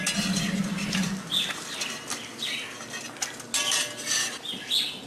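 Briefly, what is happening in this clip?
A spatula clinking and scraping against a cast-iron skillet while an egg fries, with short bird chirps now and then.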